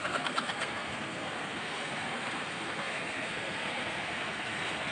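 Sea surf breaking and washing through the shallows: a steady rush of water noise.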